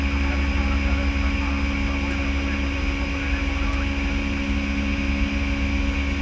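Steady flight-deck noise of an Airbus A319 in the climb after takeoff: a low rumble of airflow and engines with a few steady hum tones over it.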